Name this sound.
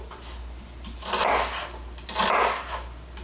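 knife chopping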